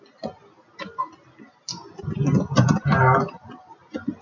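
Typing on a computer keyboard: a run of scattered keystroke clicks, with a louder, voice-like murmur about halfway through.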